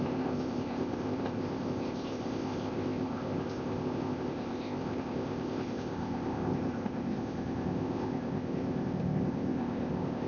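Single-deck city bus's engine and transmission running under way, heard from inside the saloon, with a steady drone. The engine note swells from about halfway through and eases just before the end.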